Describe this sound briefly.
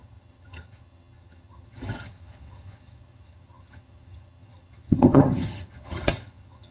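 Scattered metallic clinks and knocks as steel bolts, nuts and a puller plate are handled and fitted against a motorcycle flywheel, with a few louder clanks.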